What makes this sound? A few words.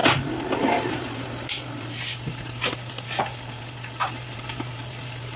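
spoon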